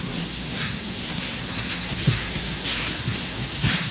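Steady room hum with scattered rustling and a few light knocks, as papers are handled and people move about between speakers.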